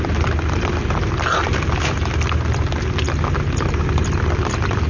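Hands splashing and squelching in a shallow muddy trench of water while catching a small fish, with scattered short clicks and a louder splash about one and a half seconds in, over a steady low hum.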